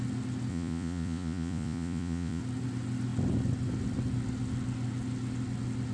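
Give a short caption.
Steady low mechanical hum.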